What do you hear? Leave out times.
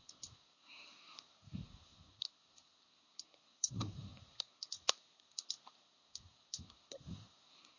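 Computer mouse clicks mixed with short soft knocks of pieces being moved on an online chessboard, scattered irregularly as chess puzzle moves are played.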